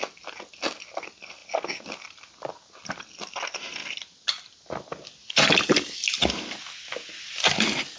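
Close-miked chewing of a crisp Pizza Hut Melt: a run of small crunchy bites and mouth noises, with a louder stretch of mouth sounds a little over halfway through.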